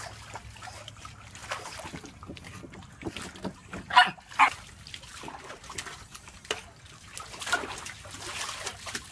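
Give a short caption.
Pug pawing and splashing the water in a plastic paddling pool, with a few short dog vocal sounds.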